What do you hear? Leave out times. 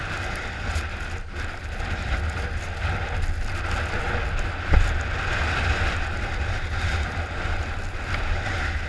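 Board or skis sliding and scraping over snow at speed, under a steady rumble of wind on the microphone.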